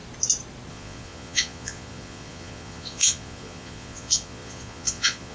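Light, irregular metal clicks and ticks, about nine of them with the loudest a little past halfway, from a bypass tool being worked and turned in the keyway of a round steel padlock. The tool spins without catching anything, so the bypass is not taking.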